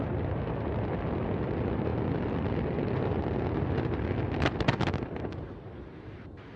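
Antares rocket exploding over its launch pad: a steady deep rumble of fire and blast, with a burst of sharp cracks about four and a half seconds in, after which the rumble fades.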